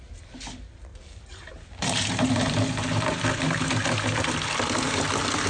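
Tap water pouring into a large plastic tub onto leafy greens, splashing as it fills. It starts suddenly about two seconds in, after a few faint knocks.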